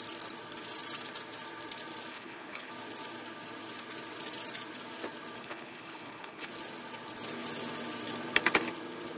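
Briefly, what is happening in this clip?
A hand scraper scratching and rasping softened paint off the pressed-steel body parts of a toy dump truck in a plastic tub, in quick irregular strokes.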